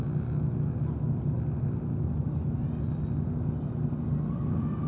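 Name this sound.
traffic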